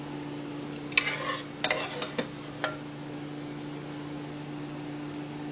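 A spoon scraping and tapping against a pot while scooping enchilada sauce: a handful of short scrapes and knocks in the first three seconds, over a steady low hum.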